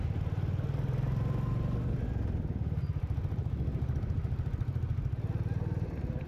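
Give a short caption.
Royal Enfield single-cylinder motorcycle engine running steadily as the bike is ridden, its rapid low pulsing heard from the saddle.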